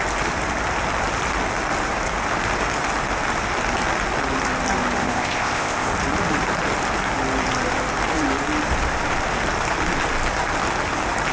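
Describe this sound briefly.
A steady, even hiss of noise.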